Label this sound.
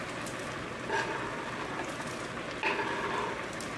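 simmering pot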